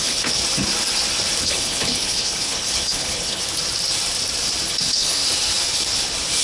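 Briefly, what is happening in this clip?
Sausages sizzling on a portable butane gas grill, a steady fine hiss.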